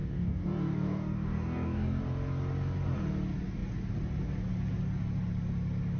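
2020 Dodge Challenger R/T's 5.7-litre HEMI V8 with a mid-muffler delete, accelerating. The exhaust note climbs in pitch for about two seconds, falls away about two and a half seconds in, and settles into a steady low drone.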